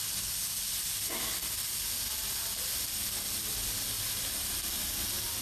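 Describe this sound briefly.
Beef and bacon sizzling on a hot dome-shaped tabletop grill, a steady frying hiss.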